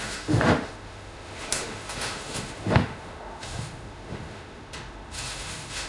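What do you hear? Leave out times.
Plastic laundry tub and wicker basket being handled, with scattered knocks and rustles.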